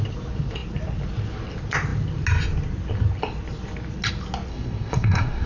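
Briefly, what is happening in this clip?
Close, wet chewing and mouth sounds of a person eating scrambled eggs, scrapple and home fries, broken by irregular sharp clicks and taps, some from a metal fork on the plate.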